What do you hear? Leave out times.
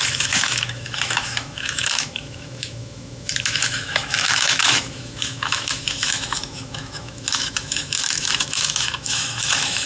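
Clear plastic negative sleeve pages crinkling and rustling under the fingers as they are handled, in irregular clusters of crackles and ticks with short quiet gaps.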